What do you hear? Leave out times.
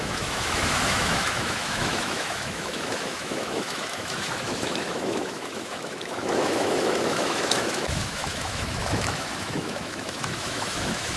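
Small Baltic Sea waves lapping and washing over shoreline stones, swelling and ebbing.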